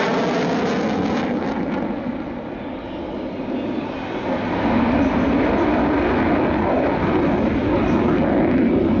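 F-16 fighter jet flying a tight turn, its engine running at high power in afterburner. The jet noise dips about two and a half seconds in and swells again about four and a half seconds in.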